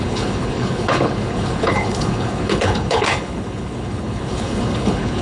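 Chicken liver simmering and sizzling steadily in sauce in a frying pan, with several sharp clicks and knocks of kitchenware between about a half and three seconds in, then a wooden spoon stirring the pan near the end.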